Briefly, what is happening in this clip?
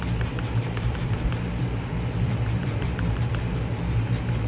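Coloured pencil scratching on watercolour paper in many quick, repeated strokes, over a steady low hum.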